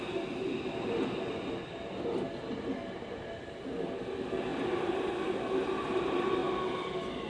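Tokyu Toyoko Line electric commuter train running past close by, its wheels rumbling on the rails, with a steady hum and a falling whine near the end.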